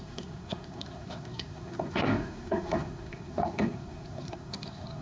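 Parts of a Raven direct chemical injection pump being handled on a tabletop: light clicks and taps, with a sharp knock about two seconds in and a few smaller knocks after it.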